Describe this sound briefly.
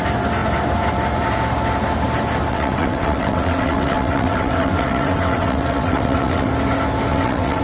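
Wirtgen W 100 H cold milling machine at work milling the asphalt road surface: its diesel engine and cutting drum make a steady, loud mechanical drone with a steady whine over it.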